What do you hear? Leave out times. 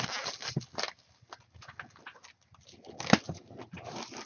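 Plastic shrink wrap being torn and crinkled off a cardboard box and the box being handled: a long run of irregular crackling rustles broken by sharp clicks and scrapes.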